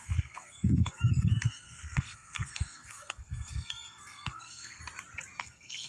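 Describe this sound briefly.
Many birds chirping and calling at once. Low rumbling bumps come and go over them.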